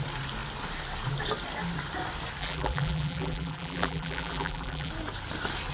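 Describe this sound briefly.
Meat sizzling in an aluminium pot, stirred with a wooden spoon: a steady sizzle with a few light knocks of the spoon against the pot.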